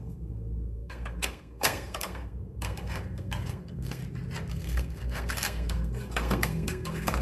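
Long-pole swiftlet-nest harvesting scraper working against a wooden rafter plank, a rapid, irregular run of clicks and scratches with one sharper knock about one and a half seconds in, as it prises a nest loose.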